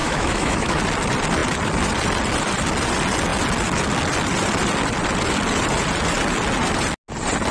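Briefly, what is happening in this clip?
Express passenger train running at speed: a steady loud rush of wheel-on-rail noise and wind from the open coach door.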